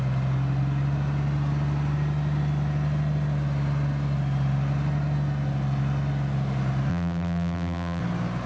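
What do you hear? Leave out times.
Dump truck's diesel engine revved up and held at a steady raised speed to drive the hydraulic hoist as the tipper bed lifts to dump its load.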